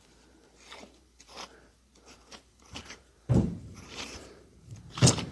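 Small die-cast Matchbox toy fire engine handled on a wooden floor: light clicks and scrapes, then a rougher rumbling scrape about halfway through as it is moved, and a sharp knock near the end.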